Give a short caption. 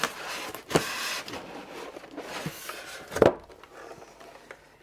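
A sewing machine being lifted out of its box: packaging rustling and scraping, with four knocks as the machine is handled.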